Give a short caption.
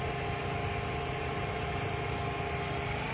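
Tractor engine running steadily under load while it drives a PTO dynamometer, with a steady whining note.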